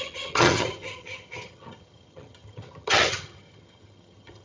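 Heavy-duty hand staple gun fired twice, about two and a half seconds apart, each a sharp snap as a staple is driven through wire mesh into the wooden box.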